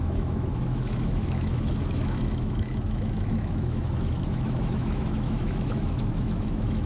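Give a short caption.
Twin outboard motors on a boat's stern running steadily while trolling, a constant low hum, over the wash of the wake churning behind the boat.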